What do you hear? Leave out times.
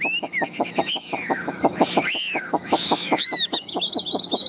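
Chinese hwamei singing a long, unbroken run of loud whistled phrases that glide up and down in pitch.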